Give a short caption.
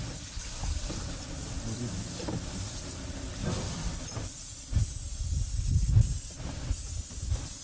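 A steady high hiss.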